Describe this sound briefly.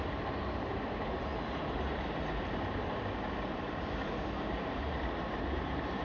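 RC dump truck's reversing beeper sounding a steady, evenly spaced beep over a faint running motor.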